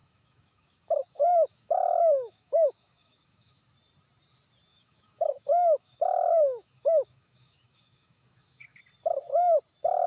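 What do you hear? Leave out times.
Wild spotted dove cooing.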